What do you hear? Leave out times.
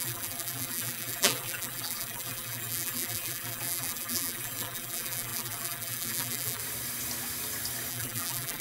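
Bathroom sink faucet left running, a steady rush of water into the basin.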